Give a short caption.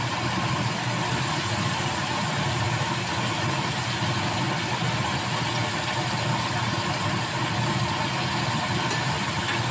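Steady hiss and hum of chicken cooking over lit gas burners on a stovetop.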